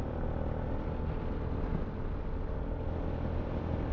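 Steady low rumble of a Benelli VLX 150 motorcycle being ridden, its single-cylinder engine running evenly under wind noise at the rider's position.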